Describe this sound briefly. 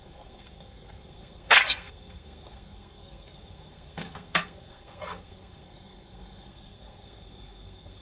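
A pot of southern Thai sour curry with snapper and pineapple boiling, a steady low rumble under it.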